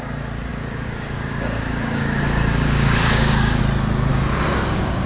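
A motor vehicle going past: a low engine hum with tyre noise that swells to a peak about halfway through and then fades.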